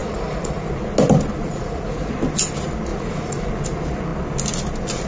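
Small sharp clicks and light ticks from handling the metal parts of a Dunhill Dress lighter by hand: a quick double click about a second in, a single click near halfway, and fainter ticks between.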